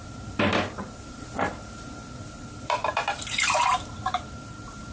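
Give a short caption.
Glasses knocking down onto a table.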